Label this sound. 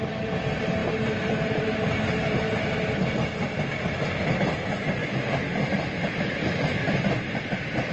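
freight train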